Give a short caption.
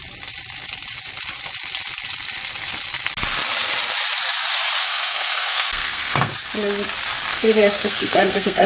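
Hot fat sizzling in a non-stick frying pan.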